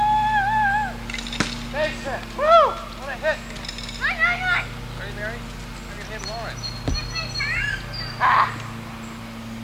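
Young children's high-pitched calls and shouts, one held for about a second and others rising and falling, with two sharp knocks, over a steady low hum.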